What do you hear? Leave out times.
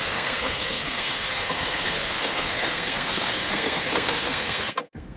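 Cordless stick vacuum running with a steady hiss and a thin high whine as it sucks plastic drilling shavings off a storage-tub lid.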